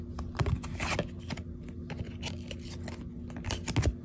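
Trading cards being handled and shuffled by hand: scattered light rustles and flicks of card stock, with a few sharper clicks near the end.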